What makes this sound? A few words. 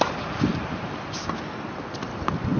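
tennis ball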